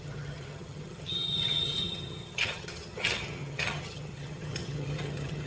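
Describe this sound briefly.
Metal parts of a viscometer stand being assembled by hand: irregular clicks and knocks as the steel rod is fitted and screwed into the base and the clamp on the rod is handled.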